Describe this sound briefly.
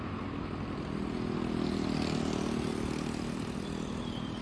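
City street traffic noise: a steady bed of engine and road noise, with vehicles passing in a few slow swells.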